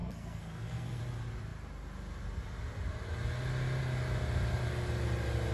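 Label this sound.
vehicle engine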